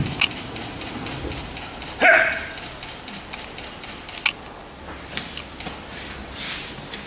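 A single short, loud, voice-like cry about two seconds in, with a few sharp clicks or knocks before and after it, in a reverberant hall.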